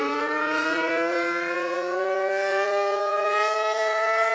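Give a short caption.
Sentry 40V2T rotating dual-tone outdoor warning siren sounding the alert tone of a test, its two ports giving a chord.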